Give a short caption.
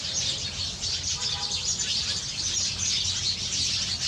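A flock of small birds chirping in the trees.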